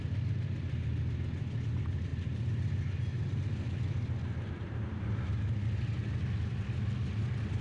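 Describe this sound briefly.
Several diesel-electric freight locomotives passing close by, their engines giving a steady, heavy rumble.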